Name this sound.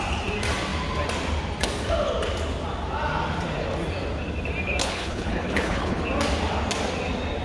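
badminton racket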